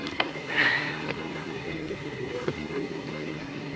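Steady low background hum, with a brief breathy rustle about a second in and a few faint clicks.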